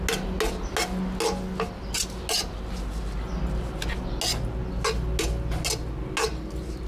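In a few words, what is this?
dishes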